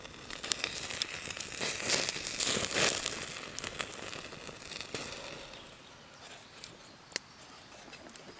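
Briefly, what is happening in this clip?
Open wood fire crackling and popping under a burger grilling in a wire grill basket.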